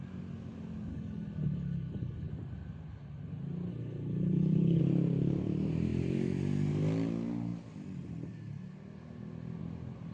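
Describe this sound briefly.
Indonesian passenger train hauled by a KAI diesel locomotive.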